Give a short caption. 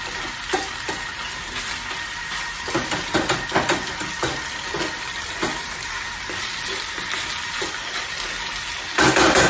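Minced turkey and chicken with mushrooms sizzling in a frying pan, stirred with a wooden spatula that scrapes and taps the pan.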